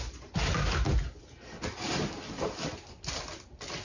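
A binder and its packaging handled while being unboxed: a knock about half a second in, then soft rustling and scraping, and a sharp click a little after three seconds.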